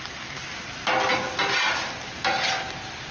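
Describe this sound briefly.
Sliced beef in a reduced teriyaki glaze sizzling on a flat top griddle.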